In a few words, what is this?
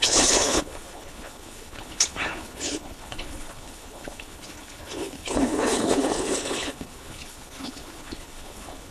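eating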